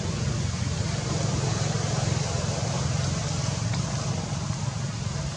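Steady outdoor background noise: a low rumble with an even hiss over it, unchanging throughout.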